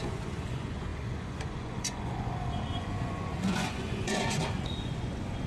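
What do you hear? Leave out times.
Steady rumble of road traffic with a few sharp clinks of a steel serving spoon against steel pots.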